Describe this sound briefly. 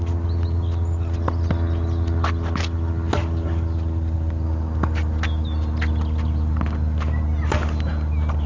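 Tennis rally: rackets striking the ball and the ball bouncing on a hard court, heard as sharp pops at irregular intervals.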